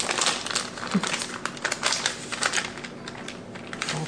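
Parchment paper crinkling and crackling under a silicone spatula as soft sweet potato dough is spread and smoothed on a baking sheet: a dense, irregular run of small crackles.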